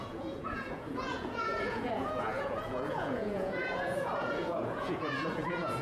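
Overlapping chatter of a crowd of passersby, several voices at once, some of them children's, growing louder about one and a half seconds in.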